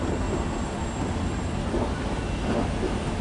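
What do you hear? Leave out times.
Autorack freight train rolling away on the rails: a steady rumble of wheels on track with a few sharp clicks scattered through it.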